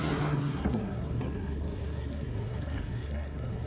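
Car engine idling steadily with the bonnet open, heard close to the engine bay, running a little higher for the first half second before settling.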